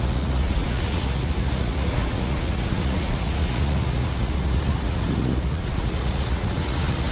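Fast, turbulent water rushing over rocks below a dam spillway, a steady loud rush with wind buffeting the microphone.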